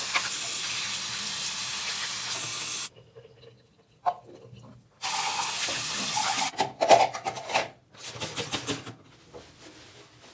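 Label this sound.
water tap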